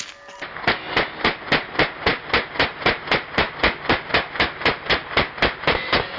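A full-auto AR-style rifle burst ends, and after a short gap the burst is heard again slowed down: evenly spaced, dull, lower-pitched shots, about four a second.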